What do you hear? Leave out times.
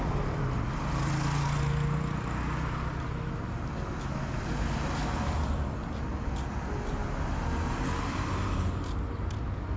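Road traffic: a steady low rumble of vehicles, with several passing by one after another, each swelling and fading.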